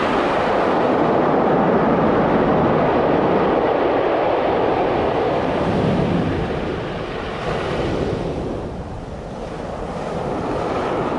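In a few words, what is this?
ocean waves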